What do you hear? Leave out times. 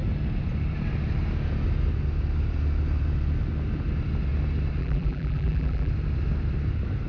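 ATV engine running steadily as the vehicle drives, heard from a camera mounted on its frame.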